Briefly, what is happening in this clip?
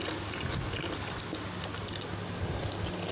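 Close-up chewing and biting of raw shrimp in a chilli fish-sauce dressing.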